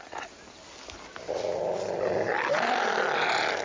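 Gray wolves snarling and growling at each other in a squabble, starting about one and a half seconds in, with a short rising cry about two and a half seconds in.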